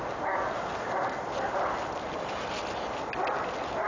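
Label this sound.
dog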